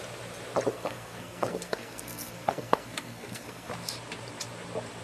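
Close-miked eating sounds: chewing and lip-smacking with irregular short wet clicks, over a steady low hum.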